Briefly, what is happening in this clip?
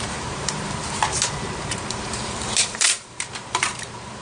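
Clear protective plastic film being peeled off a Sony Ericsson Equinox flip phone, with crackling rustles and sharp handling clicks at irregular intervals.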